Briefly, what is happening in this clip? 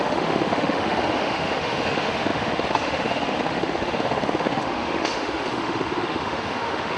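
Helicopter noise in edited segments. First a loud, steady rotor and engine sound with a high whine.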